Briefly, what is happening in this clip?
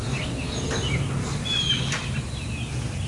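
Birds chirping and calling outdoors, many short calls scattered throughout, over a steady low rumble.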